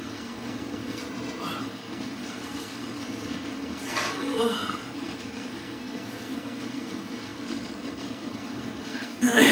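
A steady mechanical hum with a few faint short sounds over it, and a short loud sound just before the end.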